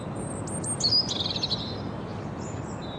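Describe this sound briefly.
European robin singing: about five short, high, quickly warbling phrases.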